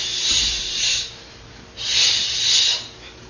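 A woman breathing hard with exertion during an exercise. There are two long breaths about two seconds apart, each in two pulses.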